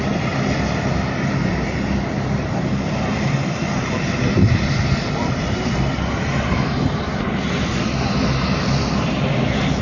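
Aircraft engines running steadily on the ground, heard from the apron as a continuous, even noise with a faint steady hum, with a brief thump about halfway through.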